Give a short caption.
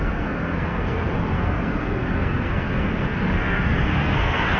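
Road traffic on a wide multi-lane city road.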